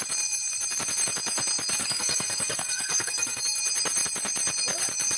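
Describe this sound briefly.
Metal bells ringing rapidly and without pause.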